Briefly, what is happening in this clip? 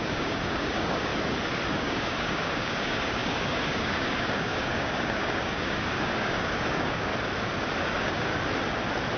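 Steady rush of wind over the onboard camera's microphone on a Carbon Z Cub RC plane in flight.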